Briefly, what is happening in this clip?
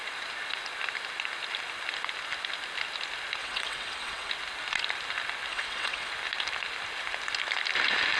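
Steady hiss picked up by a trail camera's microphone.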